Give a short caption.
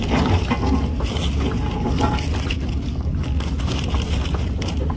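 Store ambience: a low steady hum with scattered rustles and light taps.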